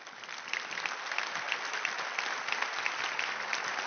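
Church congregation applauding, the clapping building up over the first second and then holding steady.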